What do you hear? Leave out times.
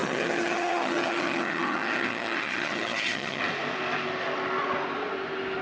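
IMSA race cars on track at racing speed, several engines sounding together.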